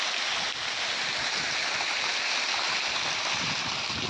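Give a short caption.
Garden fountain's water jets splashing into their pool, a steady rush of falling water.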